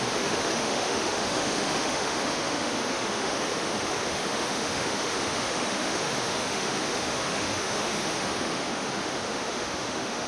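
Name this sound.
stream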